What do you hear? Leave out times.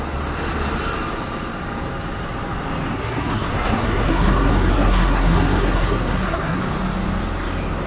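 Motor vehicle engine running amid road traffic noise.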